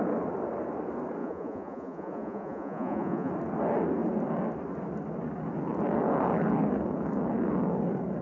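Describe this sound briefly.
V-2 rocket launching.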